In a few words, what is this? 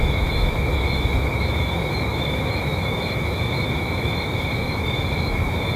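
crickets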